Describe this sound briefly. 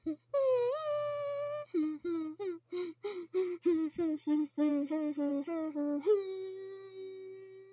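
A voice humming a short, bouncy tune in quick, clipped notes.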